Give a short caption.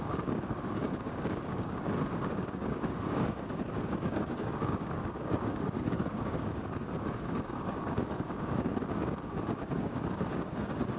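Yamaha Fazer 250's single-cylinder engine running steadily at highway cruising speed, under a steady rush of wind and road noise.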